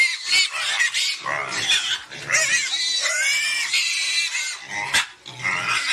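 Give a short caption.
Young domestic pigs squealing almost without pause: high, wavering squeals with a few short breaks.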